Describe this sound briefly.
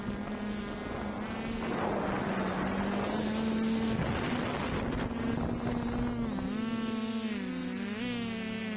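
DJI F550 hexacopter's electric motors and propellers buzzing steadily, heard from a GoPro on the frame.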